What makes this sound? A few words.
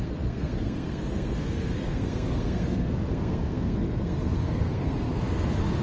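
ocean surf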